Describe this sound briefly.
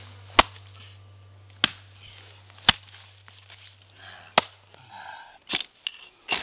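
Hatchet chopping into a damp, rotting log.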